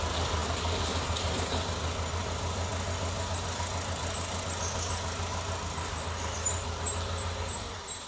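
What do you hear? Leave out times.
An old farm tractor's diesel engine running with a steady low beat as the tractor pulls away, growing gradually fainter.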